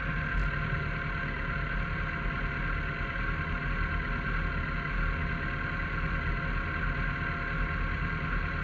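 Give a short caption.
Vehicle engine idling steadily while stopped at a red light.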